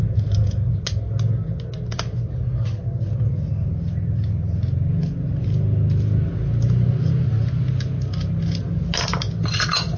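Screwdriver turning out the screws on the underside of a Yamaha Y125 motorcycle carburetor, with scattered light metallic ticks and clicks. There are two sharper metal clinks near the end, over a low steady hum.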